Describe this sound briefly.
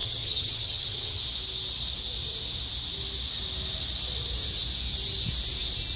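Cicadas singing in the trees.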